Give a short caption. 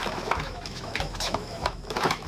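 Rigid plastic mesh basket crackling and clicking as hands pull and bend its lid open, a run of irregular sharp crackles.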